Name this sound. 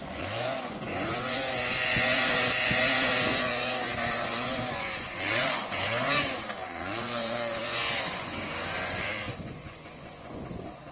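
motorcycle engine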